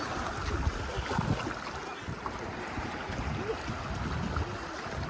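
Wind buffeting the microphone: a steady, uneven low rumble, with faint distant voices now and then.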